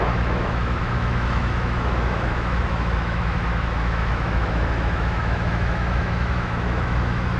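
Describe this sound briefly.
Single-engine Cessna's piston engine and propeller running steadily in flight, heard inside the cabin as an even drone mixed with airflow noise.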